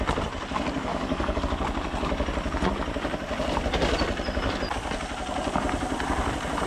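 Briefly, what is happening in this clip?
Bajaj Pulsar single-cylinder motorcycle engine running as the bike is ridden slowly over a rough, stony dirt track.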